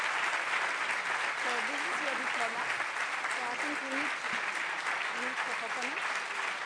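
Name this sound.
applause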